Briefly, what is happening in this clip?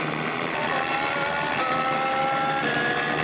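Mercedes W14 Formula 1 car's 1.6-litre turbocharged V6 hybrid power unit running at speed on track, its note stepping through gear changes.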